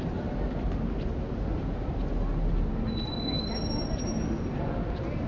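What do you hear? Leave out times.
Busy city-square street ambience.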